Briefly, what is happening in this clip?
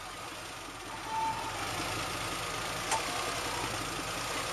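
Off-road vehicle's engine idling steadily, with a few sharp clicks over it.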